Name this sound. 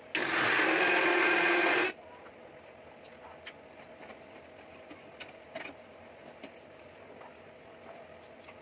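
mixer grinder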